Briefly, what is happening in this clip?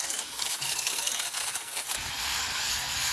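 Oxy-fuel cutting torch hissing steadily as its oxygen jet cuts through the steel of an excavator track chain.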